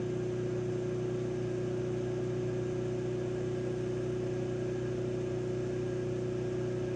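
Homemade generator test rig with a magnet rotor fitted with ferrite rings, running at a steady speed: an even, unchanging hum with one strong steady tone over lower ones.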